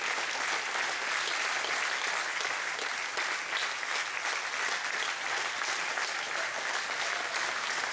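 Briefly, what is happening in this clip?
Large audience applauding: dense, steady clapping that holds at an even level throughout.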